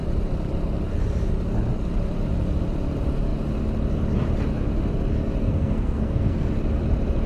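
Motorcycle riding at highway speed: a loud, steady wind rumble on the microphone over the engine's drone, with a steady hum that grows stronger about halfway through.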